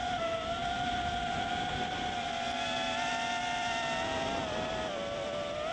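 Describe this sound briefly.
Brushless motors and propellers of a QAV-210 FPV racing quadcopter (ZMX Fusion 2205 2300 kV motors) whining as heard from the onboard camera, with wind buffeting the microphone.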